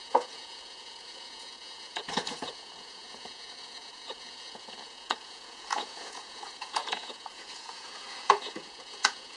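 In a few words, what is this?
lizard on substrate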